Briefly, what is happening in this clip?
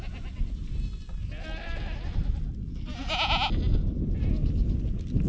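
Goats bleating over and over, about ten separate calls, many of them wavering in pitch.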